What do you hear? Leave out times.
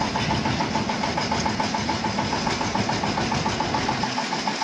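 Diesel engine of a Volvo crawler excavator running steadily, with a fast, even beat.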